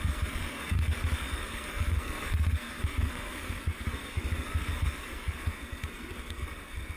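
Sled sliding fast over packed snow: a steady hiss with irregular low thumps, which ease off and grow quieter over the last couple of seconds.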